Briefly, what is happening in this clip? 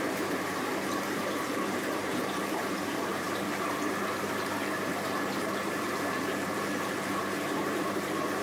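Steady running-water sound of aquarium filtration and circulation, with a faint constant hum underneath.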